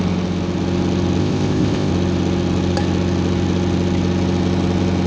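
Steady electrical hum of a running HVAC trainer board, its small fan motor turning a plastic fan blade with the contactor energised. A single light click about three seconds in.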